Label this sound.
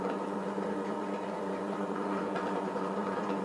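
drill press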